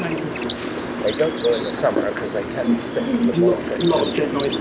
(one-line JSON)
{"title": "Feock, Cornwall, UK - Robin Singing In Trelissick Gardens", "date": "2013-03-04 11:33:00", "description": "A robin came and sat and sang about two feet away from us while we were gathering sounds in Trelissick Garden. It's hard to believe that all of these sounds and pitches come from one tiny bird!", "latitude": "50.22", "longitude": "-5.03", "altitude": "45", "timezone": "Europe/London"}